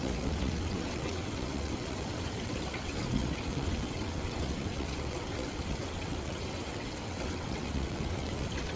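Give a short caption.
Steady rain falling on a wet wooden deck and lawn, a continuous even hiss with scattered drop ticks, under a low, shifting rumble of wind.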